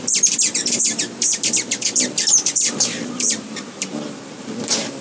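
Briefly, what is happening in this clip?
Several hummingbirds chattering as they squabble around a nectar feeder: fast runs of sharp, very high chips in two long bursts, with a thin high whine and scattered chips later on.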